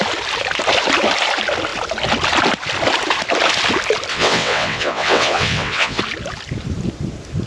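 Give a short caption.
Wind rushing on the microphone in gusts, with water splashing at the side of a kayak where a hooked fish is being fought.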